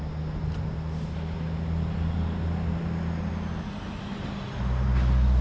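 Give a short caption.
Road vehicle engine running with a steady low drone.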